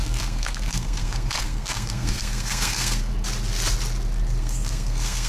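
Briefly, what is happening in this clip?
Bubble wrap crinkling and rustling in the hands as a packed computer motherboard is unwrapped.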